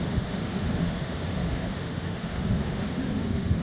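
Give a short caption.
Hurricane downpour: heavy rain pouring steadily with wind, a continuous hiss over a deep, uneven rumble that swells and eases in gusts, heard from a car.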